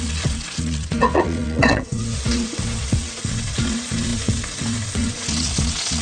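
Chicken thigh pieces sizzling in oil in a nonstick frying pan as they brown, with a spatula turning them. The sizzle grows stronger about three-quarters of the way through.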